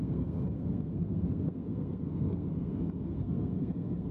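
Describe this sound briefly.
Cabin noise of an Embraer E190 airliner climbing after takeoff, heard from inside the cabin: its General Electric CF34-10E turbofan engines and airflow give a steady low rumble with no changes.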